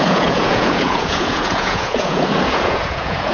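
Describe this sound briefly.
Small sea waves breaking and washing up a pebble beach.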